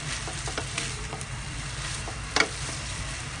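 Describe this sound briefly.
Noodles being stir-fried in a wok with a wooden spatula, mixed through with stock and dark soy sauce. A steady sizzle runs under scattered sharp knocks of the spatula against the wok.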